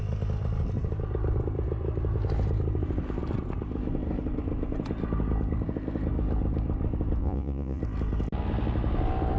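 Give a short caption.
Paramotor's two-stroke engine and propeller running, its pitch rising and falling several times with the throttle.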